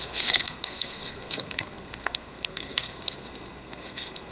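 Light handling noise: a brief rustle, then scattered sharp clicks and ticks, the loudest about half a second in.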